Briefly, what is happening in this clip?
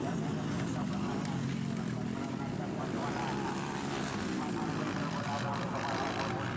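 Several motocross dirt bikes racing, their engines revving up and dropping back as they take the jumps and corners, with the sounds of different bikes overlapping.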